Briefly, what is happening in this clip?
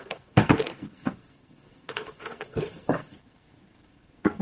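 Glass marbles on a wooden marble run: scattered single knocks and clacks.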